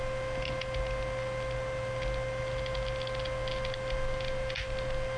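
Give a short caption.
Small plastic clicks and ticks as the pieces of a 2x2x3 twisty puzzle are fitted back together by hand.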